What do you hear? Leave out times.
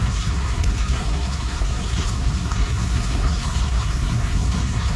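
Floodwater trickling and pouring steadily down through a storm drain grate as the leaves blocking it are cleared, the drain beginning to take the standing water.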